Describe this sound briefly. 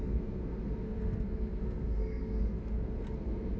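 Steady engine and airflow noise heard inside the passenger cabin of an Airbus A320neo in flight: a deep, even rumble with a constant hum tone over it.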